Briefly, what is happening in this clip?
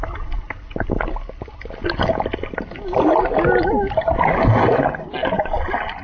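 Water gurgling and sloshing heard from underwater, muffled and uneven, with many small clicks and knocks.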